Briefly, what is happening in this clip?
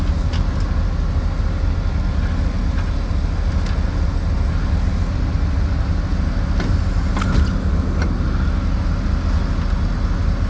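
Ford F-350 pickup engine idling steadily, with a few light knocks now and then.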